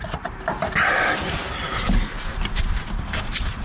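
Scattered light clicks and knocks with a short rustle about a second in: hand handling of a replacement engine mount being turned around in its bracket in the engine bay.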